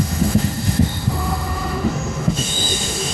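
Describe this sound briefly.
Train of railway coaches rolling past, its wheels clacking over rail joints.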